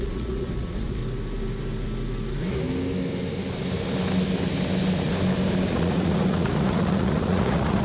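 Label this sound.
jet boat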